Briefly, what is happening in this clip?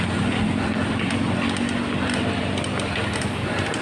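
Small motorcycle engine running as the bike climbs a steep hill, with a faint low hum and scattered small clicks and rattles.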